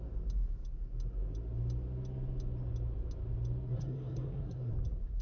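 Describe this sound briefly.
Car engine and road noise while driving, the engine note rising in pitch several times as the car accelerates.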